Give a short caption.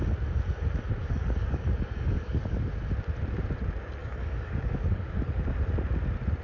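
Wind buffeting the microphone over the steady rumble of wheels rolling on asphalt while riding electric boards.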